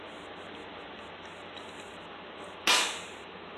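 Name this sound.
impact driver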